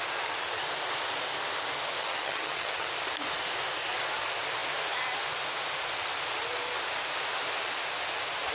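Rain-swollen canal in flood, brown water rushing and churning past in a torrent: a steady, even roar of water that does not let up.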